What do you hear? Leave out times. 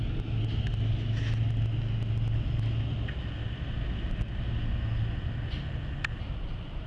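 Thames Clipper river catamaran's engines running, a steady low rumble with churning water from the wake.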